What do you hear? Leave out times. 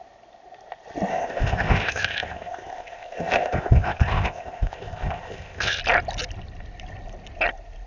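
Seawater sloshing and gurgling around a waterproof action-camera housing held at the waterline.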